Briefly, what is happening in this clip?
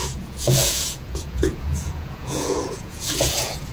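Red marker scratching across paper in a few short strokes as pattern lines are traced along a curved ruler, with a couple of light taps.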